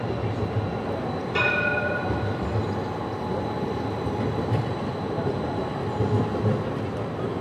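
City street traffic with a tram running by: a steady rumble of wheels and traffic noise. About a second in there is a sudden short metallic ring.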